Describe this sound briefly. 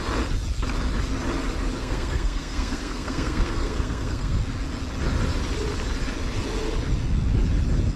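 Mountain bike riding down a dirt flow trail: steady rush of wind buffeting the microphone over tyre and trail noise.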